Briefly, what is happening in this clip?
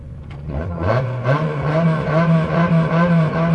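Suzuki Swift GTi rally car's 1.3-litre four-cylinder engine heard from inside the cabin: idling steadily.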